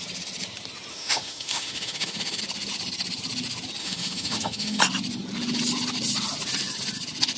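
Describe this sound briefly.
Hand sanding with folded 180-grit waterproof sandpaper on the puttied bars of an iron window grill: a steady scratchy rubbing, with a few sharp clicks scattered through it.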